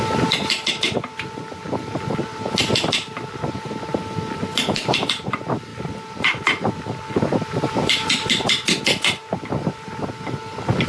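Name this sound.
wood lathe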